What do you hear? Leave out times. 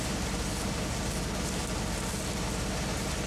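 Idling engine of a tour bus, a steady low rumble.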